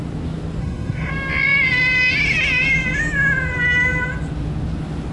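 A grey house cat giving one long, drawn-out meow of about three seconds that wavers in pitch, rising and falling before it trails off.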